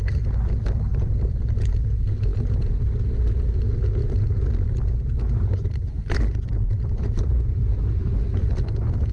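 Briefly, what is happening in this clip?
Mountain bike riding fast down a dry dirt trail: wind buffeting the camera's microphone over the sound of tyres on dirt, with frequent clicks and rattles from the bike over rough ground.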